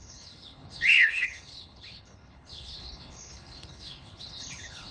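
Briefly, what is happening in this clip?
Male whiteface cockatiel singing: short whistled chirps and quick warbled runs of notes.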